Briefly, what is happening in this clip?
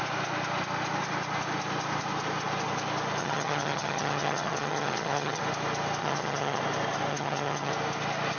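Vineyard tractor's engine running steadily under way.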